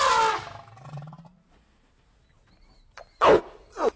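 Asian elephant trumpeting: a loud call that falls in pitch over the first half-second, then a short, sharp call that drops in pitch about three and a half seconds in.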